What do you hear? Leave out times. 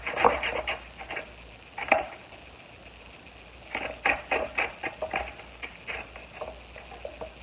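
A carrot being rubbed down a stainless steel flat grater: faint, quick runs of short scraping strokes, in two main bursts with a few single strokes between.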